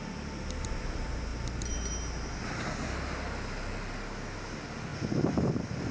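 Wind buffeting the microphone over the steady rush of rough sea surf, with heavy gusts near the end.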